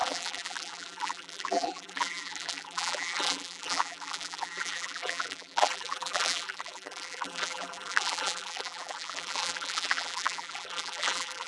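A crowded mass of tilapia thrashing at the water surface, giving a constant, irregular splashing and slapping of water.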